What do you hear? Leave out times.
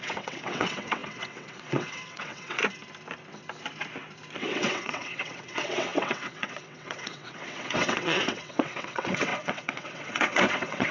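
Close crackling and rustling handling noise at the microphone.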